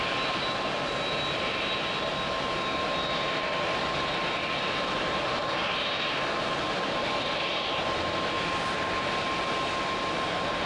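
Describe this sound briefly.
Twin jet engines of an Airbus A330-200 running as the airliner taxis, a loud roar with a steady high whine.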